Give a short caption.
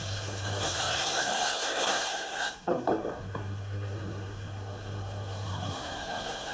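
Water with tea powder heating in a stainless steel saucepan on a gas burner, hissing as it starts to bubble toward the boil.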